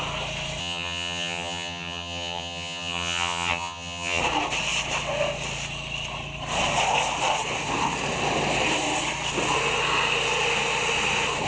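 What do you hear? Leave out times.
Fire hose nozzle spraying a stream of water onto a burning car: a loud, steady hiss and rush. An engine runs with a steady low hum underneath.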